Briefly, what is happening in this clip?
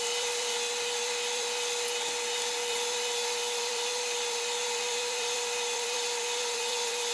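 Lathe running steadily with a single whine while polishing sandpaper is held against the spinning resin pen blank, with a hiss of rubbing above the motor.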